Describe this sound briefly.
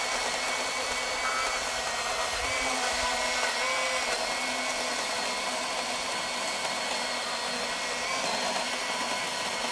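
Cordless electric chainsaw running steadily under load as it cuts through a log, a steady motor-and-chain whine.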